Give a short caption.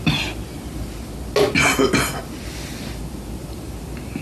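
A man coughing in fits.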